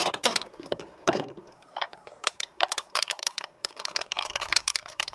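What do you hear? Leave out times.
A serrated knife sawing through the thin aluminium wall of a beer can.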